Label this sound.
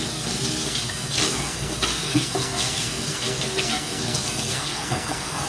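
water tap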